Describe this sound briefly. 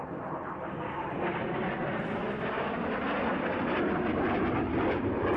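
Saab J35 Draken jet fighter in flight.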